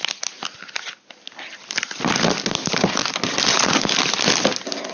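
Clear plastic wrapping crinkling and crackling as it is handled and pulled away from the paper documentation. It is faint at first and gets loud and busy from about two seconds in.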